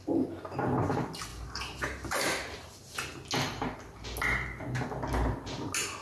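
Close-miked eating sounds: wet chewing and lip smacking as two people eat starch, meat and okra-banga soup by hand, with squelches of fingers in the slimy okra soup. A sharp wet smack stands out about two seconds in.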